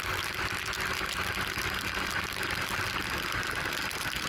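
A 150cc single-cylinder Yamaha motorcycle running at a steady cruising speed on a rain-soaked road, its low engine hum under a loud, even rush of wind and wet-road spray.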